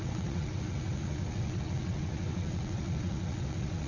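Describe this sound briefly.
An engine idling steadily and evenly, with a fine, rapid firing rhythm.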